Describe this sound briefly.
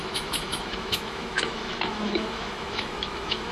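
Honeybees buzzing in a steady hum around an open hive, with scattered light clicks and a few louder taps as the wooden frames are handled.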